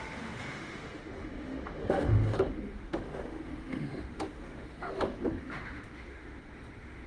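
Fine wire mesh being handled and smoothed by hand on a floor: light crinkling and scraping, with a scattering of short sharp clicks, mostly between about one and a half and five and a half seconds in.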